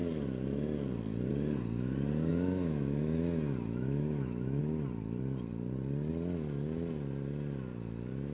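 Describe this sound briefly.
Motorcycle engine held in a slow wheelie.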